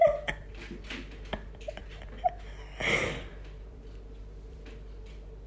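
A person's short laugh and breaths, with a few light ticks of a small dog's claws on a wooden floor. A breathy huff comes about two and a half seconds in, then only a faint steady hum.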